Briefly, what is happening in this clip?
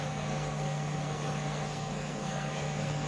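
Steady electric appliance hum with an even hiss behind it.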